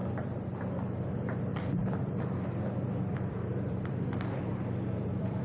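Table tennis rally: faint, irregular clicks of the ball off the paddles and table, with a sharper knock about two seconds in, over a steady low hum.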